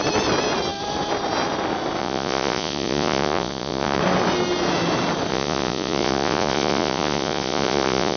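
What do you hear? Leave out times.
Hubsan X4 quadcopter's small electric motors and propellers whining, heard close up from its own onboard camera, the pitch wavering up and down over a rush of propeller noise.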